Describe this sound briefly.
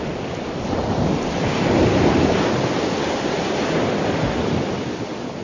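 Ocean surf.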